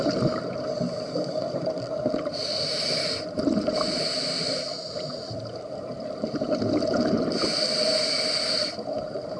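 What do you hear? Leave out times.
Scuba diver breathing through a regulator, heard through an underwater camera housing. Each breath has a short hiss on the inhale.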